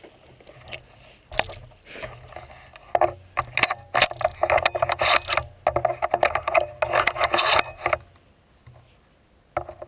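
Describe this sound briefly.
Handling noise from a shotgun with a camera mounted on it: rustling and clattering as the gun is shifted and tipped onto its side in the grass.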